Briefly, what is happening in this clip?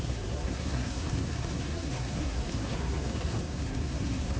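Steady rumble and hum inside a coal train locomotive's cab while running, with several steady humming tones over a low rumble.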